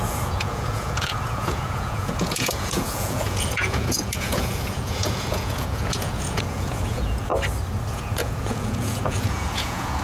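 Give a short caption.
Hands working spark plug wires and their boots in a Chevy 6.0L V8's engine bay: scattered sharp clicks and rattles as the parts are handled.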